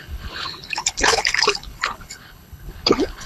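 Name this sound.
water splashing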